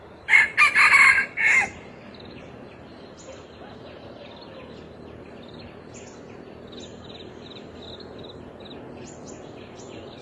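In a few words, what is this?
rooster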